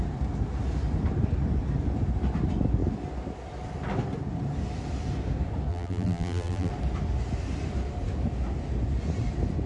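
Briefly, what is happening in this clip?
A freight train led by a GE ES44AC-H diesel locomotive rolls across a low wooden trestle bridge.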